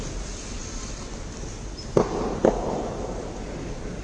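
Two sharp, echoing knocks about half a second apart, a little past halfway through, over steady background noise in a large hall.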